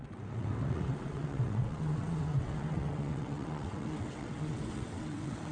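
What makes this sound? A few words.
traffic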